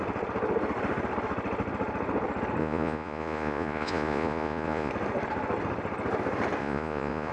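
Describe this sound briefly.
KTM 640 Adventure single-cylinder engine running steadily as the motorcycle rides down a rocky gravel track, with crunching and rattle from the rough surface.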